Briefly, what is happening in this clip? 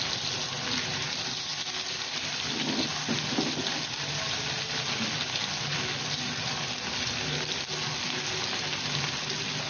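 Rava-coated pieces of halwa (black pomfret) fish shallow-frying in oil in an iron kadhai, sizzling steadily, with a steel spatula scraping the pan now and then as the pieces are turned.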